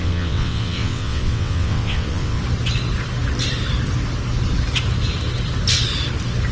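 Steady rain falling, with birds giving short chirps every second or so, several of them falling in pitch. A steady low rumble runs underneath.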